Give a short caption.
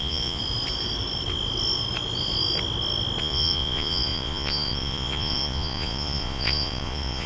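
Crickets calling at night: one steady, unbroken trill and, above it, another insect's rapid, repeated chirps, over a low steady background rumble.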